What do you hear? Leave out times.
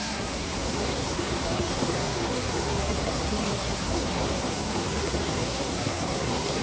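Stream water rushing over rock ledges in small cascades and rapids, a steady, unbroken rush.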